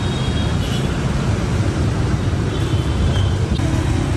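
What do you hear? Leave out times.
Steady low rumble of street traffic noise.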